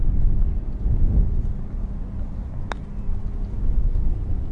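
Wind rumbling on the microphone, with a single sharp click about three seconds in: a putter striking a golf ball.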